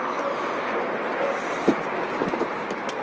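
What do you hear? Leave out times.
Steady outdoor traffic noise around a parked SUV.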